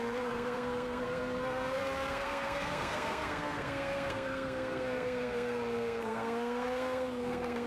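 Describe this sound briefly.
Motorcycle engine and exhaust running under way, loud and steady, its pitch rising and falling slowly several times as engine speed changes.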